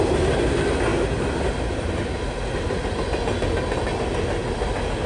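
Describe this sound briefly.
CSX freight train's cars rolling past, steel wheels running on the rails in a steady loud rumble that swells and eases several times.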